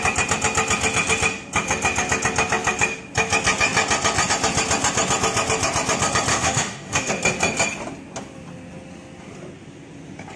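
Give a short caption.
Hydraulic breaker on an XCMG XE215C excavator pounding rock, a rapid steady hammering over the excavator's engine.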